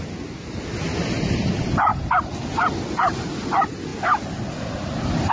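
Dog giving short high-pitched yips, about two a second, starting about two seconds in, over the steady wash of small waves on the shore.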